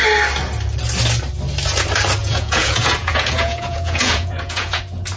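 Handling of thin backsplash tile sheets: paper-like rustling and crinkling, then a run of irregular clicks and taps. The sharpest snap comes about four seconds in. A low steady hum runs underneath.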